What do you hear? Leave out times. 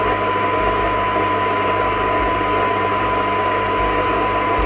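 Nato 40FM CB radio receiving a very weak signal-generator signal, about 0.1 microvolt. Its speaker gives a steady test tone in a bed of receiver hiss.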